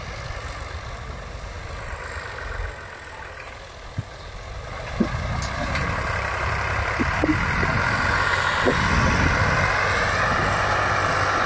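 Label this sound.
tractor engine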